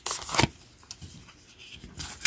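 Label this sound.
trading cards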